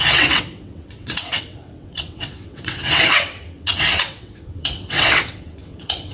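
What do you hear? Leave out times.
Vegetable peeler scraping down a raw carrot in about a dozen short, irregularly spaced strokes, shaving off thin strips of peel.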